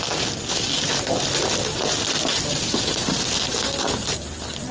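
Plastic bubble wrap crinkling and rustling as it is cut and pulled away from a cardboard box, with a few sharper clicks, the strongest about two seconds in and about four seconds in.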